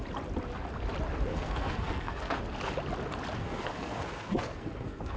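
Wind buffeting the microphone and water washing along the hull of a sailing yacht under way, with a sharper slap about four and a half seconds in and a louder rush of water just before the end.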